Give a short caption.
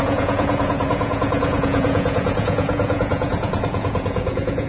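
Old hot-bulb single-cylinder two-stroke tractor engines running with a fast, even chugging.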